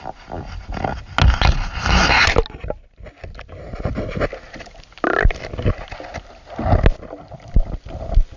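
Water splashing and gurgling around a camera as it is plunged below the sea surface, loudest a second or two in. It is followed by muffled underwater sloshing with several sharp knocks against the camera. The sound cuts off abruptly near the end.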